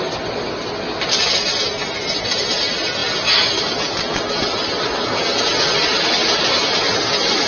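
Stick (MMA) arc welding: the arc strikes about a second in, then holds a steady, crackling hiss as the electrode burns.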